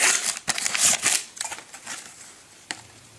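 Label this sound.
sticker packet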